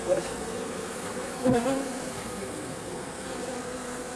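Honeybees buzzing at the hive entrance as they crowd the landing board and fly in and out, a steady, slightly wavering hum. A short loud bump about one and a half seconds in, followed by a brief louder buzz.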